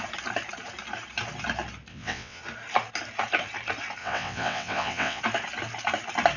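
Wire balloon whisk beating a thick semolina, flour, sugar and milk batter in a steel bowl: a steady wet stirring with many quick light clicks of the wires against the bowl, easing briefly about one and a half seconds in.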